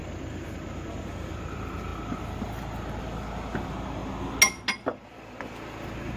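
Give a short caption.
Sharp metallic clinks of ratchet-strap hardware knocking against the steam engine's steel frame as the strap is thrown over for tie-down.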